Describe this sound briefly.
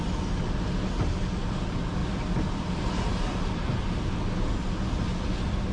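A vehicle driving on rain-wet city streets: a steady low rumble of engine and tyre noise.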